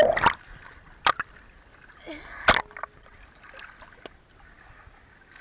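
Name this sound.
water splash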